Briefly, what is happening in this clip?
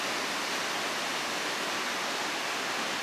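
Waterfall: a steady, unbroken rush of water falling onto rock and into its pool.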